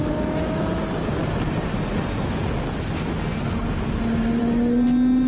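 A car engine pulling hard through the bends, its note climbing at the start and again about two-thirds of the way in, then falling away just before the end as the throttle is lifted, over a steady rush of wind and road noise.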